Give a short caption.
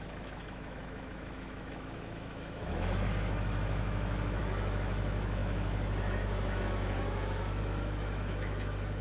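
Kubota tractor's diesel engine running steadily under load, driving a J Bar rotary mower.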